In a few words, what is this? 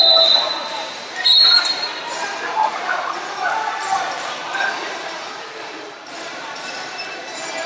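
whistle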